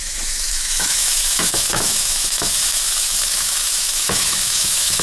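Chopped leftover steak sizzling in a frying pan as it is warmed. The sizzle builds about half a second in, with a few sharp clicks of a spatula against the pan.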